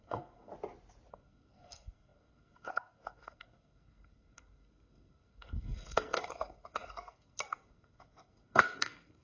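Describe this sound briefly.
Small plastic containers of glitter and plastic pearl beads being handled and their contents tipped onto a tray of slime.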